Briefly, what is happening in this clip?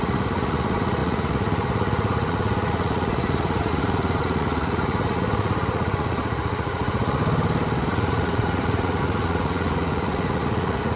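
Continuous riding noise of a mountain bike, tyres rolling and wind on the camera, with a steady hum throughout.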